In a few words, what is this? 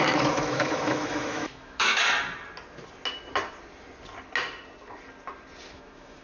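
milling machine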